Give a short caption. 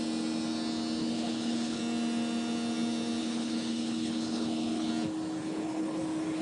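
Vacuum cleaner motor running steadily through a Flowbee hair-cutting attachment, a constant whooshing hum with a couple of held tones.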